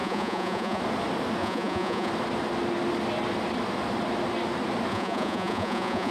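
Steady running noise inside a Hong Kong MTR train carriage: an even rumble with a faint steady hum over it.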